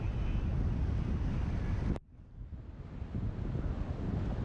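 Rushing whitewater and wind buffeting the microphone while running river rapids. A little over one and a half seconds in, the sound cuts out suddenly to a muffled low rumble, then the rushing builds back up.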